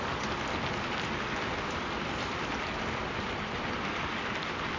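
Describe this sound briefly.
Steady rain falling: an even hiss with scattered faint drop ticks, unchanging throughout.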